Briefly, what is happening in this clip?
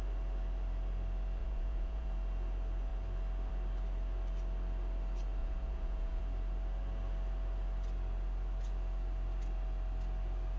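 Skid-steer loader's diesel engine idling steadily, heard from inside the closed operator cab.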